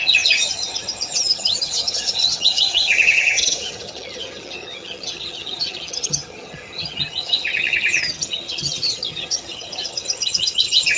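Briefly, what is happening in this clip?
Several songbirds singing at once: fast rattling trills and quick chirps, with runs of short, evenly spaced whistles on one pitch.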